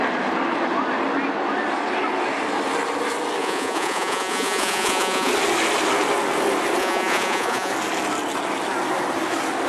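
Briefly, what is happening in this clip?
A field of late model stock cars running hard at racing speed, their V8 engines making a continuous din.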